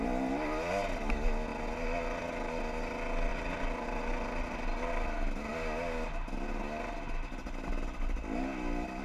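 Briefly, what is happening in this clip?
Dirt bike engine revving up and down while riding over a snowy trail.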